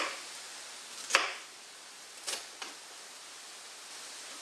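Sharp knocks from kitchen prep work: two loud ones about a second apart, then two fainter ones close together about halfway through.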